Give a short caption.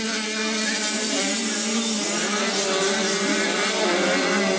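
Several 85cc two-stroke grasstrack motorcycles running at high revs as they race around the track, their engines' pitch rising and falling as they accelerate and ease off.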